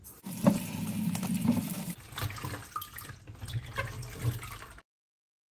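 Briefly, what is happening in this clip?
Napa cabbage leaves snapped and rustled off the head.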